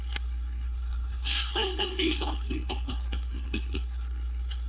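A woman's stifled laughter, muffled behind her hand, comes in short choppy bursts starting about one and a half seconds in, over a steady low hum.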